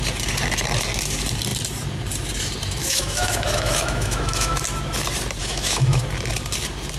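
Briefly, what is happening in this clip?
Sheet of paper being folded and creased by hand.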